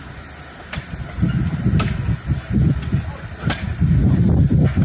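Narrow-gauge steam locomotive at the station: an uneven low rumble that starts about one and a half seconds in and grows louder near the end, with three sharp clicks in between.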